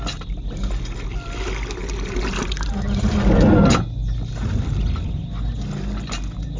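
Water gushing from a hand pump's spout and splashing into a plastic bucket. A loud rushing swell builds about halfway through and cuts off suddenly.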